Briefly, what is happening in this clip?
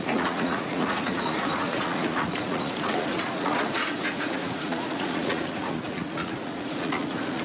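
Parked Keikyu electric train cars in a depot creaking, clattering and squeaking as they sway in earthquake shaking of Japanese seismic intensity 5-upper.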